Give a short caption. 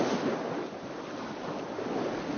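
Sailing boats under way.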